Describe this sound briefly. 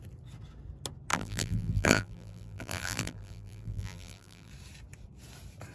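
Pliers clicking and scraping on the spring hose clamps of the transmission cooler lines as they are worked loose.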